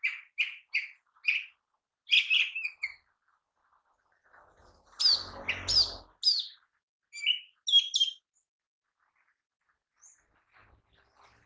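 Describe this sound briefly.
Lesser green leafbird ('cucak ijo mini') singing.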